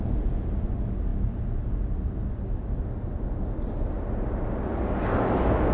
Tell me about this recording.
Inside the concrete viaduct overlooking the town of Hayange. The box-girder bridge looks like a large sloping tunnel, in which the noise of the truck is reflected.